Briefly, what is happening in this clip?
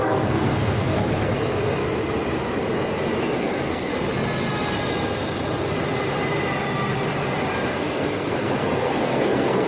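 Diesel freight train running past close by.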